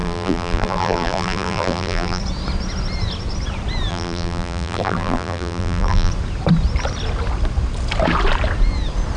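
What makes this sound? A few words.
canoe paddle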